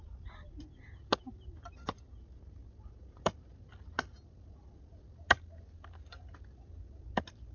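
Long-handled hoes chopping into hard, grassy soil: sharp strikes at uneven intervals, about one every second or so, as the ground is broken up and the grass cut out.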